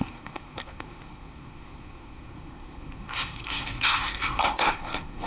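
Small clear plastic compartment box of beads and figurines being handled: a few faint clicks, then from about three seconds in a busier run of plastic rustling and clicking, with one sharp click near the end.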